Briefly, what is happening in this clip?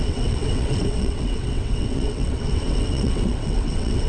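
Tezgam Express passenger train running at speed, heard from aboard: a steady rumble of wheels on rail mixed with rushing air, with a faint steady high whine above it.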